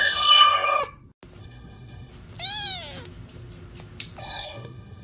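A cat meows once in a long, loud call lasting about a second. Then, after a sudden break, a tiny kitten mews twice in short, high calls that rise and fall.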